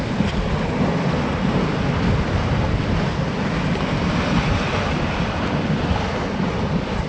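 Sea waves breaking on a rocky shore, with wind buffeting the microphone. A single short knock sounds just after the start.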